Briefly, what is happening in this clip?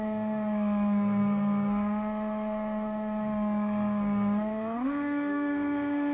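Electric motor and propeller of a Bixler foam RC plane running at steady cruise throttle, a constant whine.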